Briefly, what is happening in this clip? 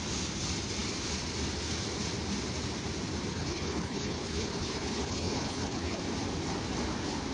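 A freight train of tank cars and covered hoppers rolling past, its steel wheels clattering over the rail in a steady rumble.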